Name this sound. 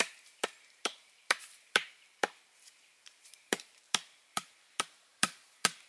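chopping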